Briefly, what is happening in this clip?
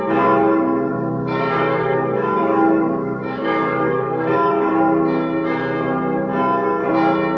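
Simulated peal of the 1932 church bells cast by the Ulrich foundry in Apolda, ringing together in swinging peal.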